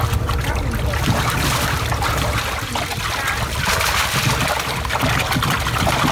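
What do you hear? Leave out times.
Water sloshing, splashing and trickling as a long-handled dip net scoops live fish out of a plastic tub of water and lifts them dripping.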